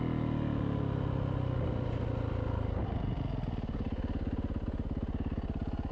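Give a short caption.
Yamaha YZ450F four-stroke single-cylinder dirt bike engine running under load on a trail ride, its pitch rising and falling with the throttle.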